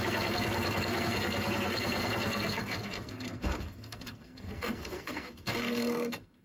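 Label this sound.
embroidery machine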